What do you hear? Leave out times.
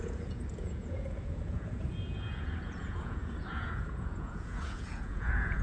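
Crows cawing several times, over the sound of hot water being poured from a camping pot into a vacuum flask.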